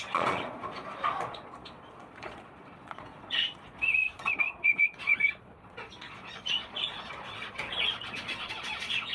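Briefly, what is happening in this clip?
Caged parrots, a green-cheeked conure among them, squawking and chirping in repeated short calls, with two quick runs of chirps.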